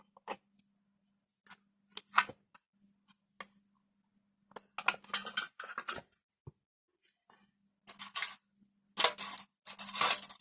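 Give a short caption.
Small metal tools clinking and rattling in a tin tool box as they are rummaged through.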